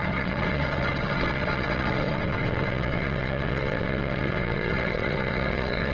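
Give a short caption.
Quicksilver MXL Sport ultralight's engine and propeller running at high power through the takeoff, with air rushing past the microphone.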